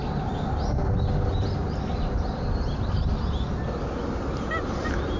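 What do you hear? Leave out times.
Small birds chirping repeatedly against steady outdoor background noise.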